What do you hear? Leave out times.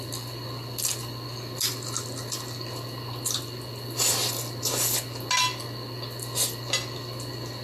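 Scattered sharp clicks and clinks of fingers picking rice and vegetables off a ceramic plate while eating by hand.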